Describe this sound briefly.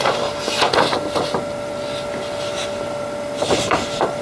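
Sheets of thin office paper, painted in oil, being handled and leafed through: rustling with sharp flicks and snaps, some single and some in quick clusters. A steady faint hum runs underneath.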